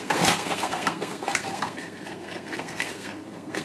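Cardboard box of cornstarch being handled while its powder is added to a bowl of batter: a run of crisp rustles and taps, loudest in the first second or so, then fainter.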